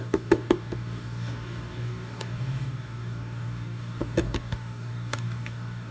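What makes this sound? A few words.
plastic cups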